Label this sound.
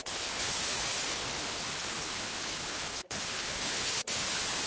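static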